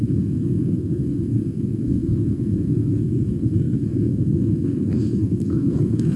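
Steady low rumble with no clear source, with a brief crackle near the end.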